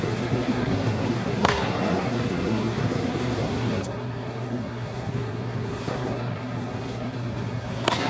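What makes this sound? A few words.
catcher's mitt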